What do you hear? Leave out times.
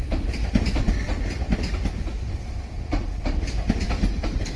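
Sotetsu 21000 series electric train running past, its wheels clicking over the rail joints in a steady clatter over a low rumble, with high wheel squeal coming and going.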